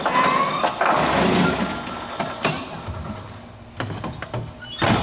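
A small car's door creaking open, knocks and bumps as a big man squeezes out of the car, then the door slammed shut hard near the end.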